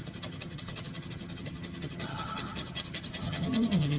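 A plastic coin scraping the silver coating off a scratch-off sticker in rapid back-and-forth strokes. Near the end a person's voice sounds briefly, rising and falling in pitch.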